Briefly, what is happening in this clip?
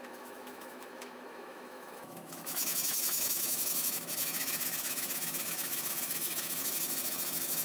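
Abrasive block scrubbed back and forth over the oiled steel plate of an old hand saw, a steady rasping hiss.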